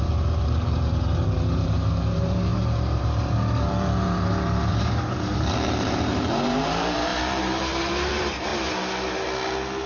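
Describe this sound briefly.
Two drag-racing cars' engines running loudly at the starting line, the revs climbing as they stage.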